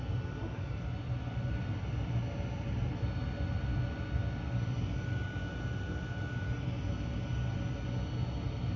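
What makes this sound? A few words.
frying pan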